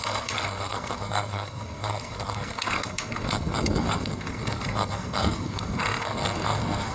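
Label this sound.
bicycle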